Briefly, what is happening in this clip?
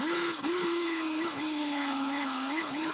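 A Stihl MS 382 two-stroke chainsaw with a 25-inch bar runs at high revs, ripping lengthwise along a red meranti log, its pitch dipping again and again as the chain bites into the wood.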